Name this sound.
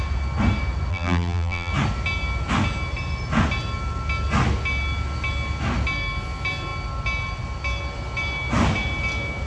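steam locomotive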